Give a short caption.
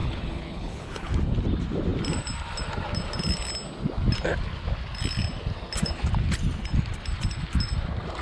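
Wind buffeting the microphone as a low rumble.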